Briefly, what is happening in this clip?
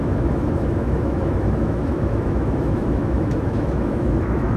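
Steady cabin noise of a Boeing 787-9 airliner in flight: the even rush of airflow and engines heard inside the cabin, with a few faint clicks.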